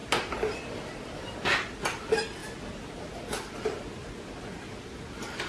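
A hand-squeezed caulking gun clicking as its trigger is worked to push out a bead of construction adhesive: a handful of light metallic clicks spaced irregularly over a few seconds, over a quiet room.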